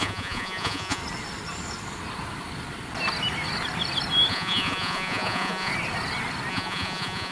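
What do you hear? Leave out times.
Outdoor countryside ambience: a steady hiss with several birds singing and calling in short chirps and trills.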